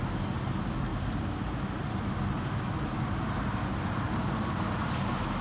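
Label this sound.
fire engine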